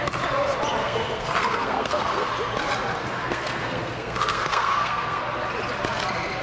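Pickleball paddles hitting plastic balls on nearby courts: irregular sharp pops, over a background of people's voices chattering.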